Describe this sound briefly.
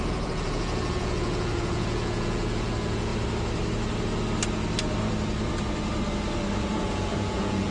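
Helicopter turbine engine and rotor running, a loud steady low drone.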